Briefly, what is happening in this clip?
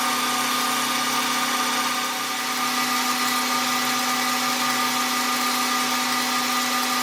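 Clicks of a chuck key and metal handling as a small steel part is clamped in a metal lathe's three-jaw chuck.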